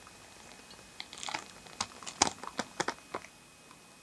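Dry leaf litter crunching and crackling in short irregular bursts as a flock of wild turkeys scratches and walks through it. Most of the crackles come in a run between about one and three and a half seconds in, with one more near the end.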